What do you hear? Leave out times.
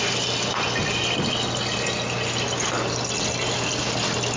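Water swirling in a vortex down through a homemade tornado tube, draining from one 2-liter pop bottle into the other with a steady trickle and scattered drips.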